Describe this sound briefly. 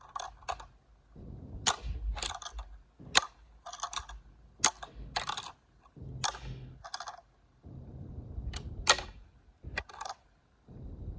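Rattling antlers.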